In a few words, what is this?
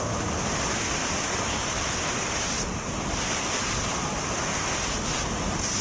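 wind noise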